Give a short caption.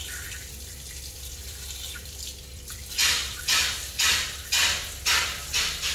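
Kitchen faucet running a thin stream into the sink.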